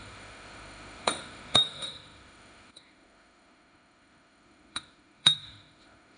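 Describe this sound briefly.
Hammer blows on a steel marking punch held against machined steel truck kingpins, stamping marks into them.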